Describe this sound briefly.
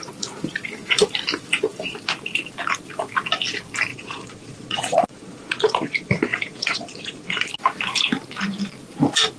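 Close-miked chewing of soft rotini pasta in meat sauce: wet mouth clicks and smacks, with a metal fork scooping on a ceramic plate.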